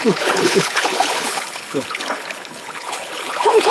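Brook water splashing and trickling as a long-handled hand net is scooped through a shallow stream and lifted, water running out through the mesh.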